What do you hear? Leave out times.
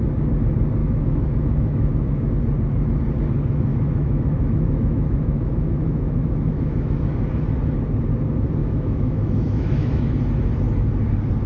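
Inside a moving car: a steady low rumble of engine and tyre road noise.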